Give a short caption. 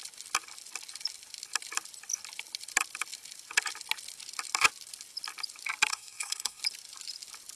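Underwater sound of a shallow surf zone.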